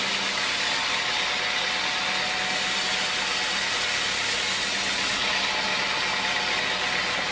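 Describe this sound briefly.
Band sawmill running steadily, its vertical blade sawing through a teak log, with a steady high tone over the machine's hum. Two small clicks come in the later part.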